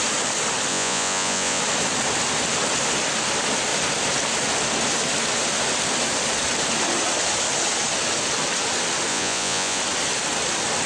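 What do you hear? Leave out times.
Creek water pouring over a low concrete weir and churning through white-water rapids over rocks below it: a loud, steady rush of water.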